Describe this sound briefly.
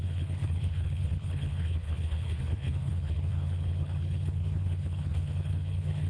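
Race boat's engine running hard at speed, heard very loud and close from on board, holding a steady pitch with small shifts in revs.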